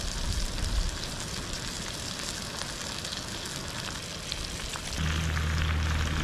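Wind buffeting the microphone outdoors, a steady crackly hiss with low rumbling gusts. A low steady hum joins it for about a second and a half near the end.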